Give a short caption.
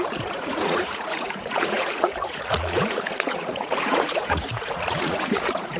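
Kayak paddle strokes on calm water: the blade dips and splashes, and water trickles and drips off it, with a few sharp knocks among the strokes.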